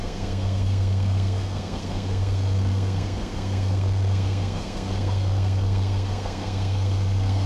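Class 143 Pacer diesel railcar heard from on board: its underfloor diesel engine gives a loud, steady low drone over running noise. The drone swells and fades regularly about every one and a half seconds.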